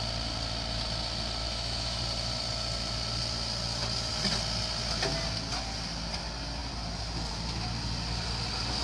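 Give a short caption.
Sumitomo hydraulic crawler excavator's diesel engine running steadily while the machine tracks and swings its boom.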